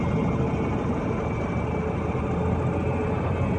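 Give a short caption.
Light airplane's piston engine and propeller running at low power during the landing rollout, heard from inside the cockpit, with steady tyre and wind noise.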